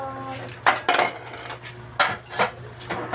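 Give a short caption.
Metal clinks and knocks against a stainless steel cooking pot as leafy vegetables are mixed in it.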